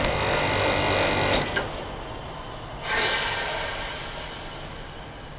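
Heat-pump air conditioner with a Fujitsu General compressor, running in heating mode, then shut off abruptly about one and a half seconds in, its steady running noise dropping away. About a second later a sudden loud hiss of refrigerant, fading over the next few seconds, as the reversing valve snaps back to cooling mode and the high and low side pressures equalise.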